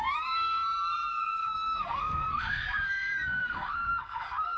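Riders screaming as they go down an enclosed tube water slide. One long scream rises in pitch and is held for about two seconds, then breaks into a string of shorter wavering screams.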